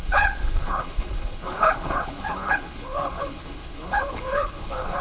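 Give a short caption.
Geese honking.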